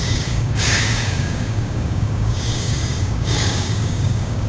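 A man breathing hard from exertion while doing ring rows: several hissing breaths, a sharp one about a second in, then two longer ones around three and four seconds, over a steady low hum.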